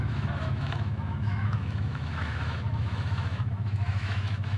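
A steady low rumble, with faint swishing strokes of a paint roller pushing thick, sandy texture paint across a board.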